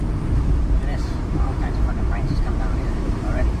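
Steady low rumble inside a moving car's cabin, with indistinct talk from the people in the car over it. The audio is played back a quarter faster than normal, so the voices sound raised in pitch.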